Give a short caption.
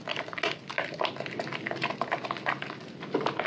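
Soaked Purbasari white bar soap squeezed and rubbed between wet hands in sudsy water: quick irregular wet squishing and crackling of mushy soap and lather.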